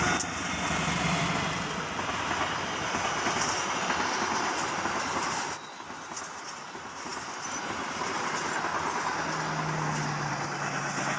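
KAI passenger train passing close by at speed: a diesel locomotive and a string of coaches making a loud, steady rush of wheels on rail. The noise dips about five and a half seconds in, and a steady low hum comes in near the end as the train draws away.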